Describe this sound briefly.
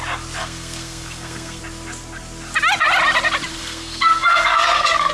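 Wild turkeys gobbling: three loud, rattling gobbles.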